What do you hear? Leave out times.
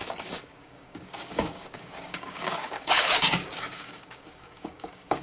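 Plastic wrap and a plastic packaging tray crinkling and crackling as they are handled and pulled open, with irregular clicks and knocks.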